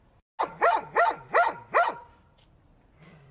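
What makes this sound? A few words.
dog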